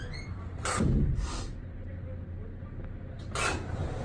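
A loud thump about a second in over a steady low rumble, with a brief run of high chirping squeaks just before it and a short hiss near the end.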